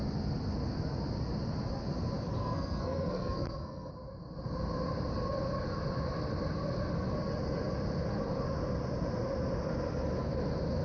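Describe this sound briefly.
Steady distant rumble of city and rail traffic heard from high above, with a faint steady hum.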